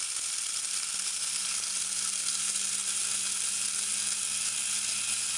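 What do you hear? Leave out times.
Electric blade coffee grinder grinding coffee beans.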